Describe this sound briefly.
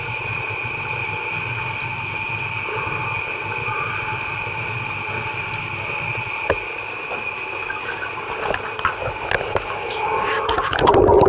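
Water running steadily into a filled bathtub, a steady watery hiss.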